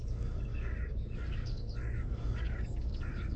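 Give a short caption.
Small birds chirping and singing, many short calls, over a steady low rumble.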